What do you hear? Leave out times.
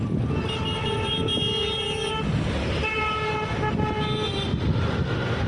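Vehicle horns honking in busy street traffic.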